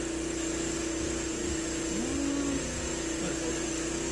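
Ferrex 3300 W petrol inverter generator's engine running steadily under a heavy load of about 2 kilowatts from an electric kettle, a load the owner says it is "not loving". A brief rising tone comes in about two seconds in.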